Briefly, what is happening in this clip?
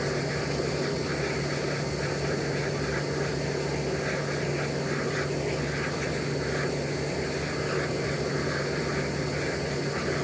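Airbus A320 jet engines running steadily at idle on the ground, a constant hum under a high whine.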